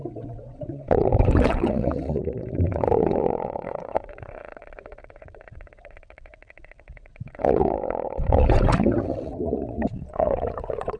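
Scuba diver's breathing through a regulator underwater: two long bursts of exhaled bubbles, about a second in and again near eight seconds, with a quieter stretch between.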